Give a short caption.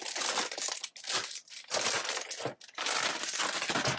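Clear plastic packaging bags crinkling and tearing as they are slit open and pulled off packed accessories. A few short, sharp crackles come first.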